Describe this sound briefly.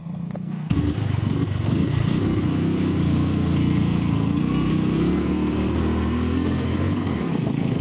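A motorcycle engine passing close by, its note falling as it goes past.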